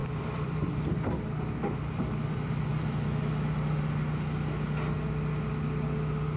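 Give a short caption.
Hitachi ZX210-5 tracked excavator's diesel engine running steadily under hydraulic load.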